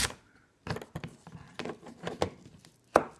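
Handling noises while strips of 3M double-sided mounting tape go onto a DBS recharger base: about half a dozen short taps and scrapes, scattered irregularly, with one sharper tap near the end.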